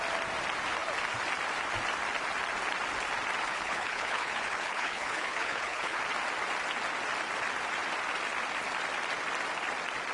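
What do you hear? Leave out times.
Concert audience applauding steadily.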